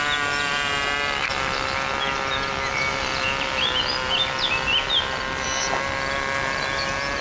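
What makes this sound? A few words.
model airplane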